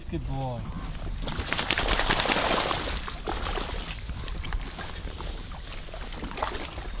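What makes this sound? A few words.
water splashing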